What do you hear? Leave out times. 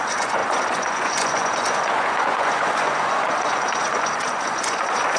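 Bicycle being ridden along a bridge path: steady rolling noise with a dense, irregular clatter and rattle of the wheels and bike over the deck.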